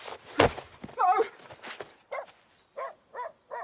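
A dog barking over and over in short, sharp barks, roughly two a second, with a thump about half a second in.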